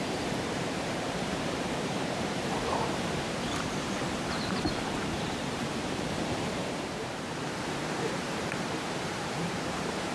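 Steady, even rushing noise, with a few faint ticks over it.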